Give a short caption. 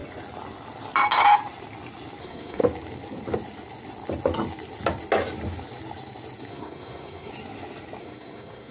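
Tap water running into an enamel kettle, with a low hum that falls slightly in pitch as it fills.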